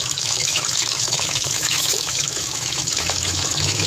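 Batter-coated chicken drumsticks deep-frying in hot oil in a kadai: a steady sizzle with dense fine crackling from the bubbling oil.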